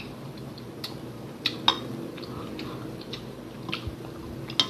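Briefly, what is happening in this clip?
Metal spoon clinking against a ceramic soup bowl as soup is scooped up and eaten: about ten sharp, irregular clinks, with quiet eating sounds in between.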